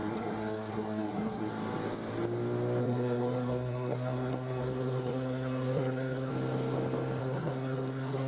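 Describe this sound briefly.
Motorboat engine running.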